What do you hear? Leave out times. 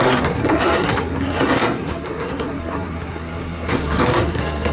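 Caterpillar hydraulic excavator's diesel engine running steadily under load, with repeated spells of scraping and clattering as the bucket digs into the dirt pile and soil and rocks are moved.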